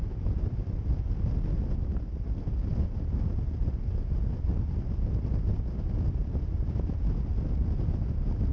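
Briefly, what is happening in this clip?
Steady wind rush and buffeting on the microphone of a motorcycle-mounted camera at highway speed, with the motorcycle's running and road noise blended underneath.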